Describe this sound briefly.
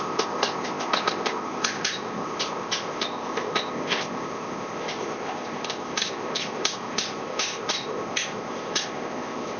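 Hand hammer striking red-hot steel on an anvil, forging a decorative leaf: sharp ringing blows in irregular runs with short pauses between them, over a steady background hum.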